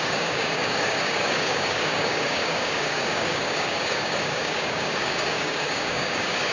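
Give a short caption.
Heavy rain drumming on a corrugated tin roof: a dense, steady clatter of drops on the metal.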